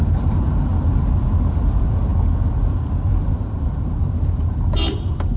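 Car engine and tyre rumble heard from inside the cabin while driving, with one short horn toot about five seconds in.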